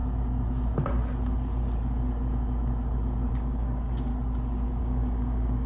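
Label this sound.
hum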